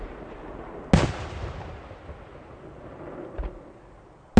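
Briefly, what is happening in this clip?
Aerial firework shells bursting.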